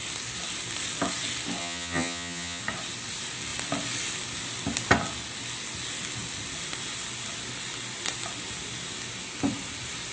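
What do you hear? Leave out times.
Chopped onion and garlic sizzling in oil in a nonstick frying pan, a steady hiss, with a wooden spoon scraping and clicking against the pan as it is stirred.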